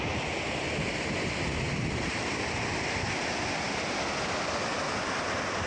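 Steady rushing of the Tortum waterfall's falling water, with wind buffeting the microphone in low gusts, strongest about two seconds in.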